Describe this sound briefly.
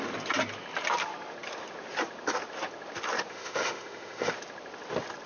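Irregular clicks and knocks of objects being handled.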